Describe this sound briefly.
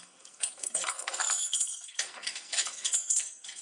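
Steel engine-hoist lifting chain and hook jangling as they are handled, a rapid run of metallic clinks with brief ringing.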